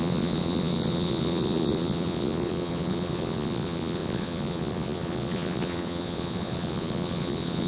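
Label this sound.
insects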